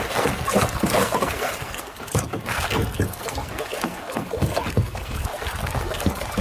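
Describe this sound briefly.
River water splashing and lapping against a canoe's hull as it moves downstream, with the swish of wooden paddle strokes and wind buffeting the microphone.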